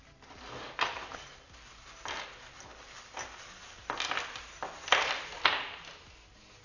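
Small metal screws and bolts tipped out of a plastic bag and clattering onto a wooden tabletop, about six rattling clatters over several seconds, loudest about five seconds in.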